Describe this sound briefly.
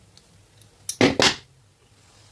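Hand-work with small metal parts, a snap fastener and slip-joint pliers, on leather: scattered faint ticks.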